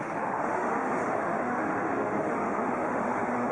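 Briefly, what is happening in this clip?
Airbus A320 airliner on final approach, passing low overhead with its landing gear down: loud, steady jet engine noise.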